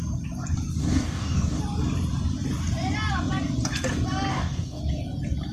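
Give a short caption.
Water from a garden hose running into an aquarium, a steady low rushing with bubbling at the surface.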